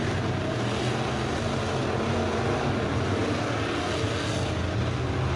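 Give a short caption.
A pack of FASTRAK crate late model race cars running flat out around a dirt oval, their crate V8 engines blending into one steady, continuous din.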